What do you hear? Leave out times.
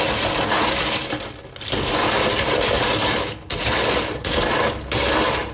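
Blood cockle shells clattering against each other and a stainless steel bowl as they are scrubbed and stirred with a brush in water.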